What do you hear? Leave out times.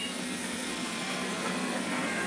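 Marion Model 21 electric shovel working the bank: a steady hum under the whine of its electric motors and the grinding of its gears and drums.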